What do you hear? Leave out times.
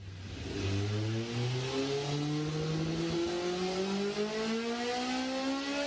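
Flat-plane-crank inline-four motorcycle engine accelerating.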